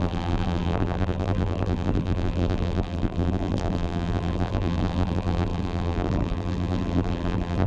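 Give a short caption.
Small motorcycle engine running steadily as it rides along a gravel track, with wind buffeting the microphone.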